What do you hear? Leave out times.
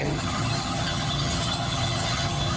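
Crawler bulldozer's diesel engine running steadily as the machine works.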